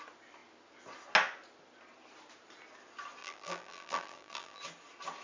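A spatula scraping and rubbing butter around the inside of a metal springform cake tin in short, irregular strokes, with one sharp knock against the tin about a second in.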